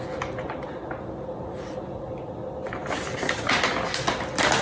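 A large chart-paper page of a big book being lifted and turned, crackling and rustling from about three seconds in.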